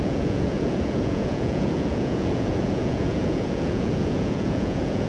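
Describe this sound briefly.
Steady rushing of river water pouring over a weir and through rapids.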